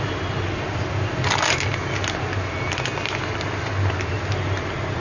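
Clear plastic packet crinkling in the hand, a few short crackles over a steady low hum.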